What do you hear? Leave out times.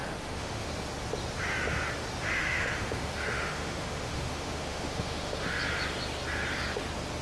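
A crow cawing.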